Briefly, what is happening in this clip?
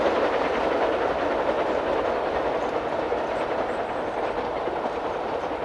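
Narrow-gauge train of small four-wheeled slate wagons rolling past on the rails with a steady rattling clickety-clack of wheels and loose wagons.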